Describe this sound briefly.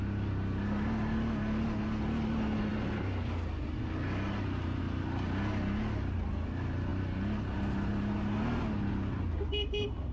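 ATV engine running under way, its note rising and falling with the throttle and easing off briefly a few times.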